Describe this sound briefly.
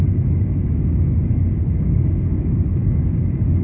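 Steady cabin noise inside a Boeing 737-900ER airliner in descent: a deep, even rush of airflow and engine noise, with a faint steady high tone above it.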